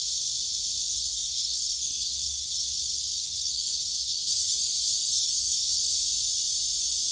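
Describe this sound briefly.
Male cicadas singing.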